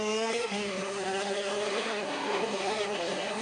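Several two-stroke 125cc shifter kart engines running on track, a steady mix of engine notes holding a fairly even pitch.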